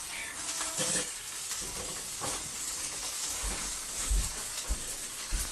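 Trout fillets frying skin-side down in a hot pan, a steady sizzle as the heat comes back up to re-crisp the skin. A few light knocks and low bumps of pan handling in the second half.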